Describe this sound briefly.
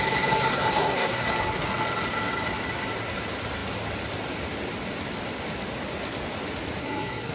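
Lionel O-gauge model of the Pennsylvania S2 turbine locomotive No. 6200 running on three-rail track.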